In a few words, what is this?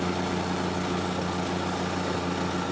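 small engine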